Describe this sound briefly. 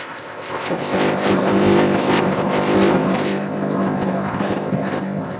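RAF Eurofighter Typhoon's twin EJ200 turbofans roaring on afterburner, with a harsh crackle.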